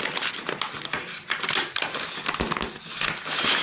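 Clear plastic bag crinkling as hands pull it open around the sheets of die-cut shapes inside, in a string of irregular crackles and rustles.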